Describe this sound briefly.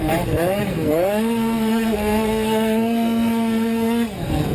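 Automatic racing scooter's engine at full throttle, its pitch held steady at high revs by the automatic transmission, with wind noise on the helmet microphone.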